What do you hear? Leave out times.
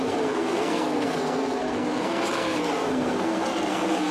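A field of dirt-track sprint cars racing, several V8 engines running at high revs at once, their pitches wavering up and down as they go around the track.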